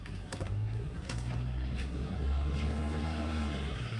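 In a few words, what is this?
alarm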